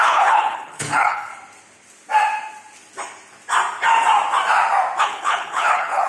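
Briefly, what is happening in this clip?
Small dog yapping: a few sharp, high-pitched barks, a lone bark.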